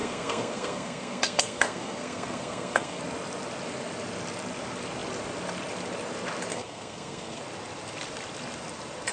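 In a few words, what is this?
ladle and wok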